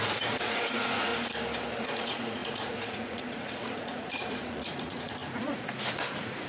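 A run of irregular clicks and taps over a steady low hum.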